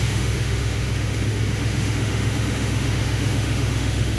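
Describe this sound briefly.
V8 engine with a Carter Thermoquad four-barrel carburetor idling steadily at about 970 rpm, its idle mixture just set with a vacuum gauge.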